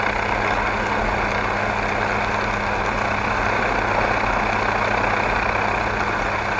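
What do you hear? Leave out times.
MQ-8B Fire Scout unmanned helicopter's turboshaft engine and main rotor running with a steady hum as it lifts off the deck into a hover.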